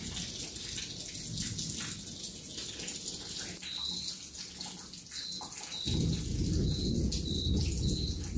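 Steady rain hissing during a night thunderstorm, with a low rumble of thunder that fades and then swells again suddenly about two-thirds of the way through. From about halfway a small animal gives a short high chirp, repeating roughly once or twice a second.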